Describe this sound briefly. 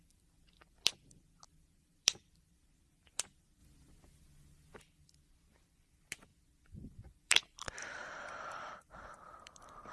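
A person's mouth and breathing sounds.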